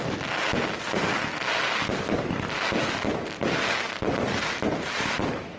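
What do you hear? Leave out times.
Fireworks display with aerial shells bursting in quick succession and crackling.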